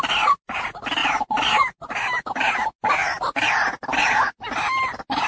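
White-breasted waterhen calling: harsh, clucking calls repeated quickly in an unbroken series, with short gaps between them.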